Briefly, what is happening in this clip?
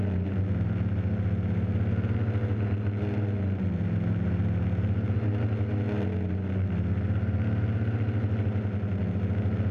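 Quadcopter's electric motors and propellers running, heard from the camera on the craft, with the pitch rising and falling as the throttle changes.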